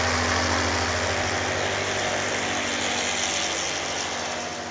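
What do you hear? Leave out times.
Kitfox 3 light aircraft's HKS engine and propeller running steadily.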